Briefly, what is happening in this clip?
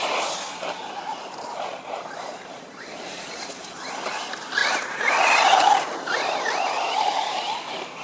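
Radio-controlled off-road cars running laps on a dirt track: motor whine rising and falling with the throttle, mixed with tyres scrabbling on loose dirt, coming and going in several passes.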